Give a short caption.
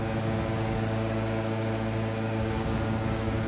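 Hot-air balloon being inflated: the inflator fan's small engine running steadily with a strong hum, under the burner firing into the envelope.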